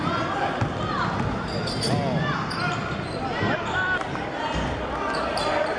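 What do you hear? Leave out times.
Basketball game on a hardwood gym court: sneakers squeaking in many short chirps and the ball bouncing, over voices of players and spectators echoing in the large hall.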